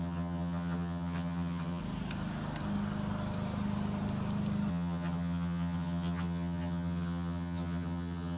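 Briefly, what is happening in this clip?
Steady low motor hum with several stacked tones.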